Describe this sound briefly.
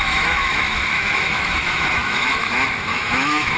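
Vintage 125 cc two-stroke motocross bike racing, its engine revving up and falling back again and again through shifts and corners, heard from a helmet camera with heavy wind rush on the microphone.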